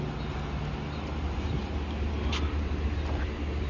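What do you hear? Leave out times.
Outdoor ambience dominated by a steady low hum, with a few faint short ticks and chirps over it.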